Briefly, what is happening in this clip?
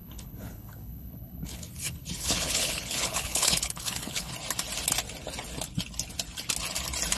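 Fast food being eaten close to the microphone: wrapper paper rustling and tearing.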